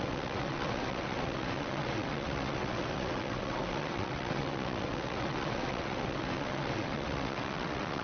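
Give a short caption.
Waterfall rushing: white water pouring steadily through a rock gully into a pool, a dense even noise that doesn't change.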